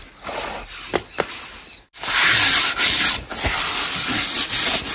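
Gloved hand rubbing and scraping flour around the inside of a stone mortar. There are quieter rubbing sounds and a couple of light knocks at first, then a loud, even, gritty rubbing that starts abruptly about two seconds in.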